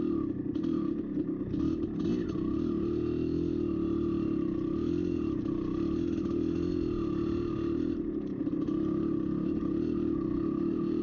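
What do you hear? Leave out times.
Dirt bike engine running while riding, its pitch rising and falling with the throttle.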